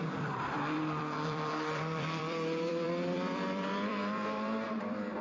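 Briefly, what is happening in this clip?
Citroen Saxo rally car's engine revving hard, its pitch climbing and falling repeatedly as it accelerates, lifts off and changes gear, with tyres squealing through the tight turns of an asphalt sprint course.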